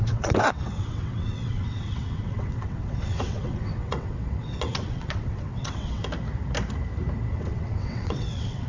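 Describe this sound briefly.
Metal clicks and clatter from handling the fuel-line banjo fittings and copper washers on a diesel injection pump.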